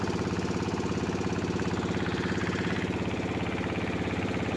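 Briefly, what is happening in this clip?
Engine of a pompong, a small wooden motorboat, running steadily under way, with a hiss of wind and water over it.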